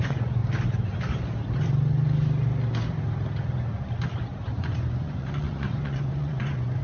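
DJI F450 quadcopter's brushless motors (2217, 950 kV) and propellers droning in flight, a low steady hum that swells and rises a little in pitch about one and a half seconds in, then settles. Faint sharp ticks are scattered through it.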